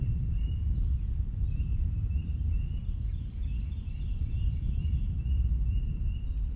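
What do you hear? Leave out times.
Wind buffeting the microphone.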